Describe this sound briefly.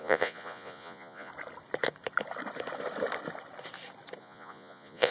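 A French bulldog wading through a shallow, muddy creek, its legs splashing and sloshing through water and mud in irregular bursts.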